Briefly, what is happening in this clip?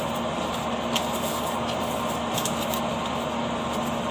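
Steady hum and rush of a ship's galley ventilation, with a few faint handling clicks.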